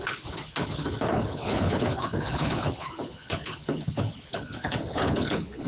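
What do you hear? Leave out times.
A ringneck parrot bathing at a shallow water dish.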